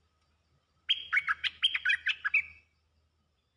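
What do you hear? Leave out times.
Bulbul singing two bursts of quick, bubbling notes.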